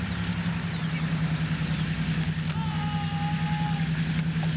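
Diesel locomotive engine running with a steady low drone. About two and a half seconds in, a higher steady whine joins it for a second and a half.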